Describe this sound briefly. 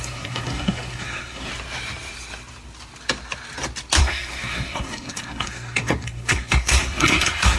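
Plastic center console trim panel of a 2018 Chevy Tahoe being worked up and pulled loose by hand, giving an irregular series of sharp clicks and knocks as its tight retaining clips snap free.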